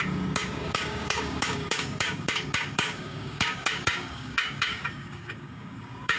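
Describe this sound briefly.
Hammer tapping a greased bushing into the pivot of a Yamaha Vixion motorcycle's swing arm.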